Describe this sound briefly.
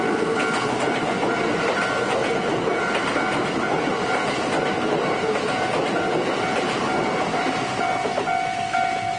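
A Kintetsu 12600 series and 30000 series electric limited express train passes over a level crossing, its wheels clicking over rail joints.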